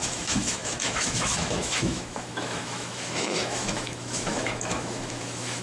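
Tibetan Mastiff puppies tussling over a rope toy in a game of tug-of-war: scuffling and small dog noises, with one short, louder burst a little past halfway.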